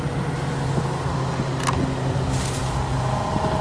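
Steady low mechanical hum, like a running vehicle engine or air-conditioning unit, with a sharp click about two seconds in and a brief hiss just after.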